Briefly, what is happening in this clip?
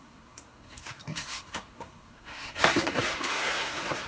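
Dry rice grains poured onto a person lying in bed, pattering over the head, chest and duvet.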